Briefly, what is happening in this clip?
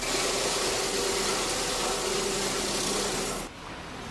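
Industrial sawmill log-processing machinery running: the clatter and rumble of spiked feed rollers and chain conveyors moving logs and timber.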